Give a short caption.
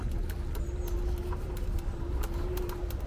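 Street ambience: a steady low rumble and a constant mid-pitched hum, with scattered light clicks and taps throughout.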